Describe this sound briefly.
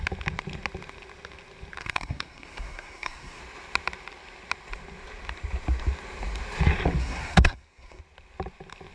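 Whitewater rapids rushing around a kayak, with loud splashes as waves break over the boat and the close-up camera, and paddle strokes among them.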